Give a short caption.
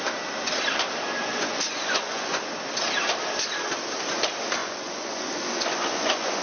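Metallic clatter of a steel rolling mill's cooling bed and roller table as long steel bars are moved along.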